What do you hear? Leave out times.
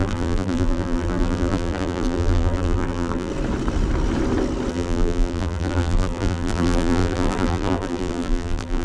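Mountain bike riding over a stony singletrack: a steady rumble of tyres and wind on the microphone, with frequent sharp rattles and knocks as the bike rolls over rocks.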